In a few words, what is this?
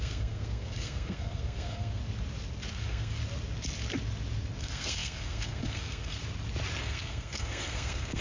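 footsteps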